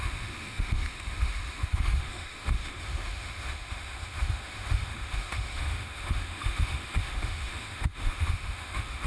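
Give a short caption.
Wind buffeting on the microphone and water rushing and hissing past a windsurf board sailing at speed.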